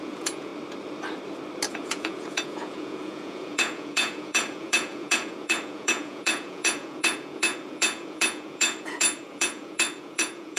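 Ball-pein hammer striking a small piece of hot spanner steel held in tongs on a makeshift steel-block anvil. A few light taps come first, then a steady run of about twenty ringing blows, between two and three a second, as the end is forged into a small spoon.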